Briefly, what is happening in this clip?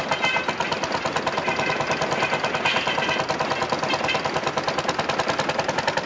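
Field Marshall tractor's single-cylinder two-stroke diesel engine running with a rapid, even beat while pulling a steel land roller across ploughed ground.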